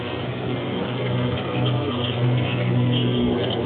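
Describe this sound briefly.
Steady outdoor background: a low, even hum under a soft hiss, with faint high chirps scattered through it.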